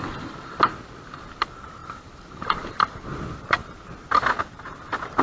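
Canoe paddling: the paddle knocks and clicks lightly against the canoe's side, in a string of short, irregular sharp ticks, with water sounds from the strokes.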